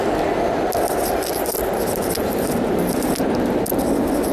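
Steady low rumble of an underground subway station, with scattered sharp clicks and clinks starting about half a second in.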